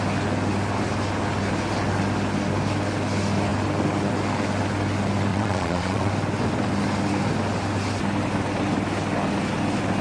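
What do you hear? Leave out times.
Military helicopters running on deck: turbine engines and turning rotors make a loud, steady noise with a low hum.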